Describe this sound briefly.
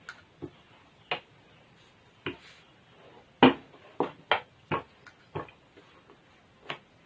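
Wooden rolling pin knocking and clacking against a floured wooden board as dough is rolled out.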